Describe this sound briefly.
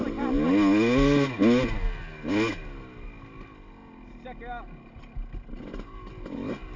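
Two-stroke dirt bike engine heard from the rider's helmet camera, revving up and falling back again and again under throttle.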